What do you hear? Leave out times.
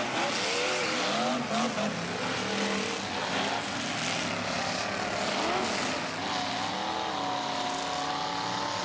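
Several figure-8 race cars' engines revving up and down on a dirt track, their pitch rising and falling over and over as they accelerate and back off, over a steady noisy hiss.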